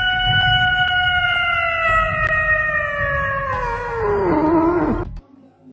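A domestic cat's single long, drawn-out meow, held on a steady pitch, then sliding down in pitch and stopping near the end.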